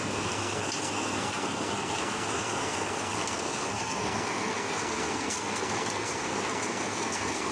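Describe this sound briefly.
Manku maize thresher running steadily while threshing maize, driven by the tractor beside it: a loud, continuous mechanical noise with no pause.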